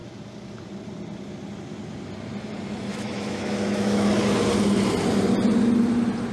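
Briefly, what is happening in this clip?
Road traffic: cars passing along the street, with tyre and engine noise.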